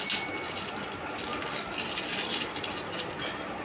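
Foil-lined paper carton being torn and peeled by hand off a frozen ice pop, crinkling, with one sharp snap near the start.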